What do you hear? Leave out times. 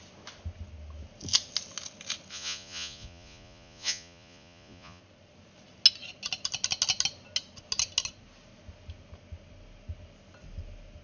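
Food being prepared in a glass mixing bowl.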